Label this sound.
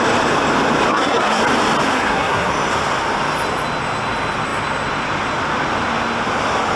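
road traffic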